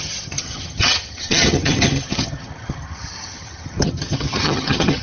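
Cardboard boxes and the things on them being handled and shifted: scattered knocks and bumps with rustling, and a louder cluster of thumps about three and a half seconds in.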